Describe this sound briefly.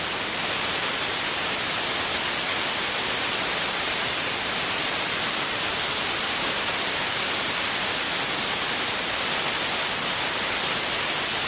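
Steady, loud rush of air over a camera mounted on the wing of a jet in flight: an even hiss, strongest in the upper range, with no engine note standing out and no change throughout.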